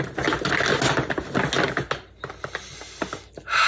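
Quick flurry of taps and clicks from hands on a plastic-wrapped cardboard box, thinning to a few scattered ticks, then a long hummed sigh near the end.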